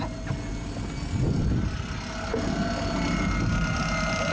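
Boat's outboard motors running steadily at idle: a low rumble with a thin, steady whine over it.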